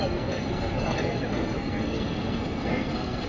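Indistinct background voices over a steady, loud, rumbling noise, with no single distinct event.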